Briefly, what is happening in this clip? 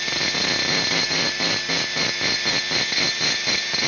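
A 'tuner' rotary grinder with a long burr grinding inside the exhaust port of a motorcycle's aluminium cylinder head, porting it and clearing carbon: a steady high whine with a fast pulsing as the bit cuts.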